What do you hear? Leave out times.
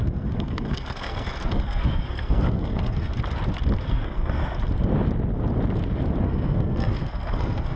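Onboard sound of a downhill mountain bike (Bergamont BigAir 6.1) descending a dirt and gravel trail at speed: wind buffeting the microphone, with tyres crunching over the loose surface and the bike rattling over bumps and rocks.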